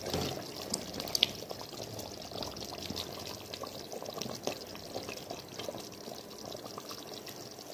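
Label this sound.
boiling curry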